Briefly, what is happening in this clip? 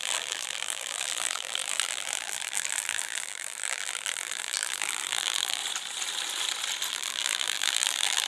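Homemade cardboard toy truck on bottle-cap wheels rolling over rough concrete.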